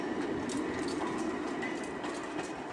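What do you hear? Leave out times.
Small replica early steam locomotive hauling an open passenger wagon along yard track.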